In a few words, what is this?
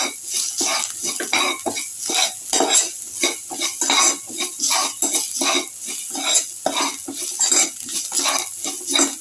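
spatula on pan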